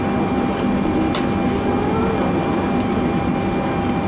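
Steady cabin noise inside a Boeing 767-300 airliner on the ground: an even rumble and hiss with a constant high whine and a few faint clicks.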